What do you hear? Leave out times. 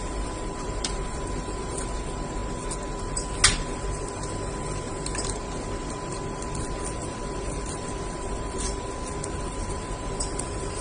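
Irregular sharp clicks and ticks of a blue Indian ringneck parakeet's beak working a hanging toy with metal links.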